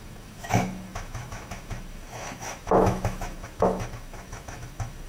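A few faint, soft thumps and pats as a hand presses a disc of raw yeast dough into a ceramic bowl of breadcrumbs; the loudest comes about two and a half seconds in.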